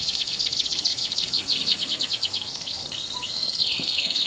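A bird singing a long, fast, high trill, with a few short falling whistled notes past the middle.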